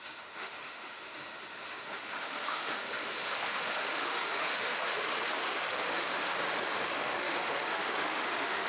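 South Australian Railways Rx-class steam locomotive and its train of carriages passing close by. The rush of the train grows louder over the first few seconds as it draws near, then holds steady as the carriages roll past, with clickety-clack of wheels over rail joints.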